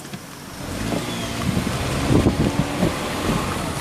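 Car driving, heard from inside the cabin through an open window: engine and road noise grow louder about a second in, with wind on the microphone and a knock midway.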